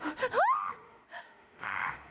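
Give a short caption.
Women gasping, letting out short squeals and exclamations, and laughing nervously in alarm.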